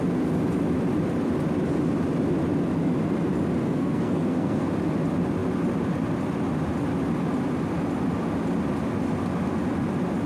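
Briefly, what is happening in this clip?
Airliner cabin noise in cruise flight: a steady, low rush of engine and airflow noise.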